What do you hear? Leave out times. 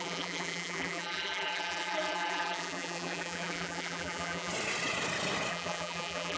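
Rail King remote-control toy train running on its plastic track, the motor and wheels giving a steady running clatter.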